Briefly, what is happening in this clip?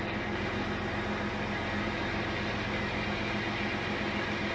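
Union Pacific diesel locomotives running as they lead a train in, a steady engine drone that grows gradually louder as they draw closer.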